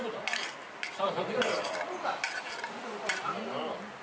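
Metal tongs clicking and scraping against a plate and a grill grate as slices of raw beef are picked up and laid on the grill, with a few sharp clinks. The meat starts to sizzle lightly on the charcoal grill.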